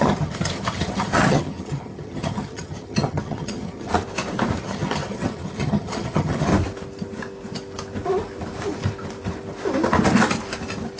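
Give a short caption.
Dachshund biting and tearing at a cardboard box: irregular sharp rips and crunches of cardboard, some louder than others, with pauses between.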